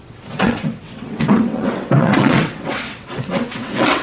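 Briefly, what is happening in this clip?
Hand work on a plastic car air filter housing: long stretches of rubbing and scraping against the plastic, broken by short pauses.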